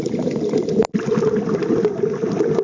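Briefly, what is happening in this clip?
Underwater audio of scuba diving.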